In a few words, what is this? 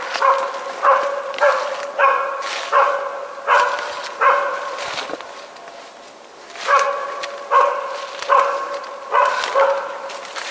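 dog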